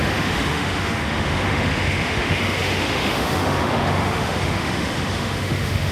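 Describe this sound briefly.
Road traffic passing: vehicle engines going by.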